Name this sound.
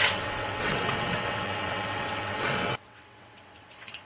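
footsteps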